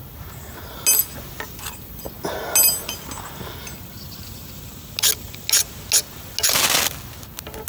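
Ferro rod being struck with a metal striker, short sharp scrapes throwing sparks onto tinder. Two separate strikes come in the first three seconds, then a quick run of about five near the end.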